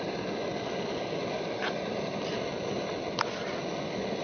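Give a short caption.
Light scraping and clicking of utensils and food against a metal camping pot, in scattered clusters through the first two-thirds, over a steady rushing background noise.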